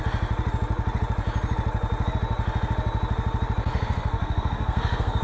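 Motorcycle engine running steadily at low revs, with an even, rapid pulse of firing strokes.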